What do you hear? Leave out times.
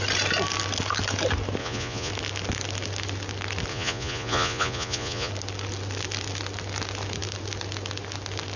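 Molten aluminum sizzling and crackling in a muffin-tin mold just after the pour.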